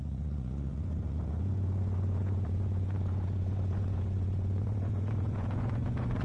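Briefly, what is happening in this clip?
V-twin engine of a 2007 Harley-Davidson Softail Custom running under way as the bike pulls off and rides down the road.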